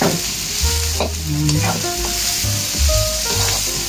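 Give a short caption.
Julienned hairy gourd and dried shrimp sizzling in hot oil in a non-stick wok while a spatula stirs and tosses them, scraping and tapping against the pan again and again.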